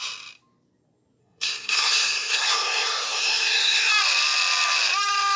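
Mini blender's small DC motor, wired straight to a 12-volt battery, spinning up with a rising whine and cutting out under half a second in. It then spins up again about one and a half seconds in and runs at a steady high whine.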